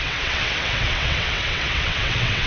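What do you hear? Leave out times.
Ocean surf breaking and washing up the beach: a steady hiss of foaming water that slowly builds.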